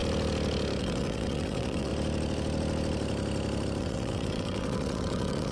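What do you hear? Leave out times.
Small two-stroke engine of a 1956 Rhonson moped idling steadily.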